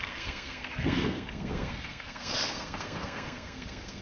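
Wind buffeting the action-camera microphone over the rumble of a mountain bike rolling on a dirt trail, with a louder surge about a second in.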